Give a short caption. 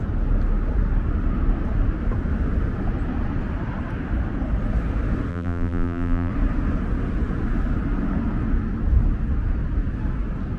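Steady city street ambience: the low, even rumble of road traffic, with no single event standing out.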